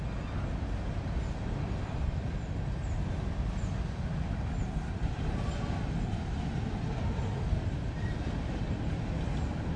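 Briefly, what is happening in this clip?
Union Pacific coal train's hopper cars rolling slowly over a river bridge: a steady low rumble of wheels on rails.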